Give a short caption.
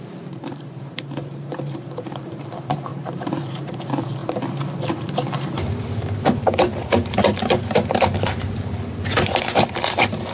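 Hands squeezing and kneading wet, bead-filled slime: dense, close squelches and crackles.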